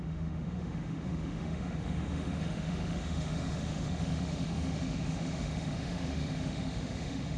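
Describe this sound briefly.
V/Line VLocity diesel railcar set passing by under power.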